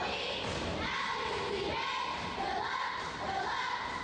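A crowd of voices shouting and cheering, with children's voices among them, echoing in a large gymnasium, over some low thuds.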